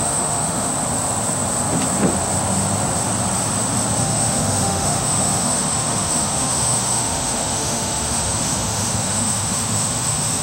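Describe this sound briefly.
Insects trilling steadily at a high pitch, cricket-like, over a background hiss, with a few faint clicks.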